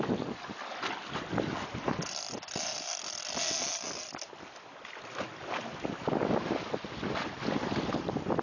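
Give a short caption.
Fishing reel's ratchet clicker ticking irregularly as line pays out to a drifting float. Wind buffets the microphone in three gusts of hiss.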